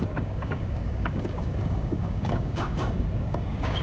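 Steady low rumble with scattered light clicks and knocks as a front coil-spring strut assembly is handled and worked out of the wheel well.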